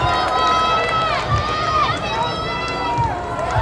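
Distant high-pitched shouts and calls from people across an open stadium, drawn out and gliding up and down in pitch, over a low outdoor rumble.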